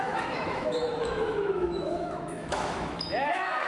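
Youth basketball game in an echoing gym: the ball bouncing and knocking, with wordless shouts and calls from players and spectators throughout. One sharp knock stands out a little under three seconds in.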